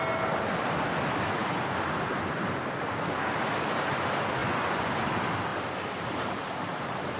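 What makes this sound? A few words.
sea waves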